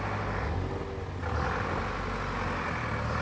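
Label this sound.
vehicle engine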